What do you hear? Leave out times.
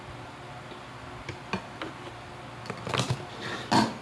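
Kitchen tongs and a bowl clacking and knocking in scattered sharp taps.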